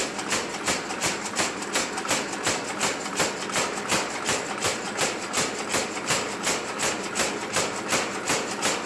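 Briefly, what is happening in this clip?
Mechanical power hammer running in a steady rhythm.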